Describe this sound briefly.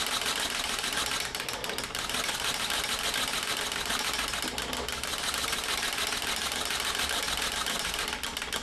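Homemade syringe steam engine with a CD flywheel running: a fast, dense clatter of clicks.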